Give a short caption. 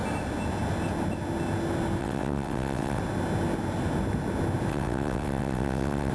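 Kirow KRC1200 railway crane's engine running steadily, a continuous low hum with no pauses.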